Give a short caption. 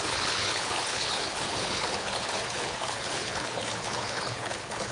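HO-scale model train, a Fleischmann class 39 steam locomotive with its coaches, running along the track with a steady rushing rattle of wheels on rail.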